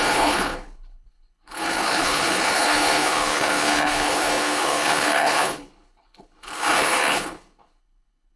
Soundscapes > Indoors
Drilling holes in the wall No. 1
I wanted to relax after work, but my upstairs neighbor decided it was the perfect time to drill holes in the wall... I made the best of it and recorded the sound instead. Recorded with a Zoom H1n and Movo X1-Mini.
indoor, neighbor, drilling, H1n, Zoom, noise, wall, MovoX1mini